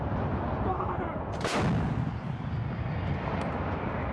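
M777 155 mm towed howitzer firing: one sharp blast about one and a half seconds in, over a continuous low rumble of gunfire and its echo.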